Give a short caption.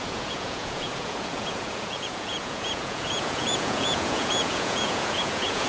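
Ocean surf washing up the beach, a steady rush that swells and fades several times as waves break.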